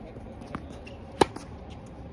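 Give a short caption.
Tennis ball being hit back and forth in a rally.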